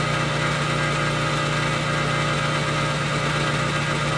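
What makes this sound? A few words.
pressure washer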